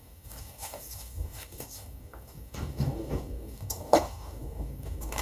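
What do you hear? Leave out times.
A microphone's cardboard retail box being torn open and handled: paper tearing, crinkling and many scattered sharp rustles and clicks.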